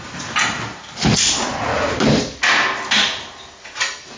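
Clunks and knocks from a heavy steel shelving frame with a large touchscreen PC mounted on it as it is heaved upright. There are a few sharp knocks, the loudest about one and two seconds in.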